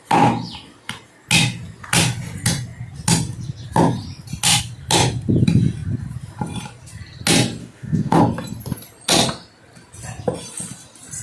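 A butcher's cleaver chopping goat meat and bone on a chopping block: about ten hard, sharp chops at uneven intervals, with a short pause in the middle.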